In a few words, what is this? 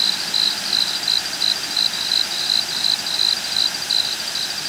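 insect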